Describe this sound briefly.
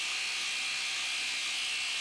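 Ridgid R86012 18V brushless 1/2 in. mid-torque impact wrench hammering steadily as it drives a lag screw into wood.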